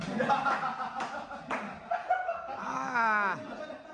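A group of people laughing, with a few sharp hand claps in the first two seconds, then a drawn-out "aah" that falls in pitch near the end.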